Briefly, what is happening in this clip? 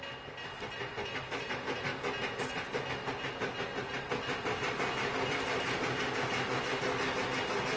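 Canadian National 7470, a 2-6-0 steam locomotive, approaching under steam, its exhaust chuffing rhythmically and growing steadily louder.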